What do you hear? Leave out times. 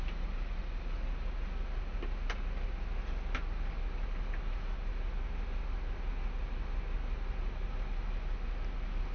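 Steady low rumble of a bus's idling diesel engine heard from inside the cabin.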